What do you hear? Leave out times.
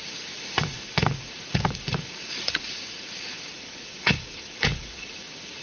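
Snow being brushed and crunched, with several sharp wooden knocks as a hatchet is handled on snowy log stumps.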